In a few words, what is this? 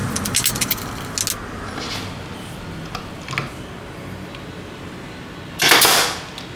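nail gun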